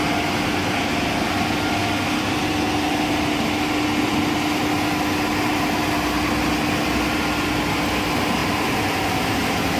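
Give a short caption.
Double-sided wide-belt wood sanding machine running: a loud, steady mechanical rush with a constant hum.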